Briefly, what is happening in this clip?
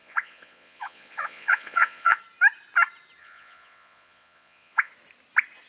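Rio Grande wild turkeys gobbling.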